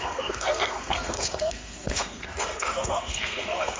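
Several people talking indistinctly in the background, over irregular knocks and scuffs of footsteps and a hand-held phone camera being moved, with one sharp knock a little past halfway.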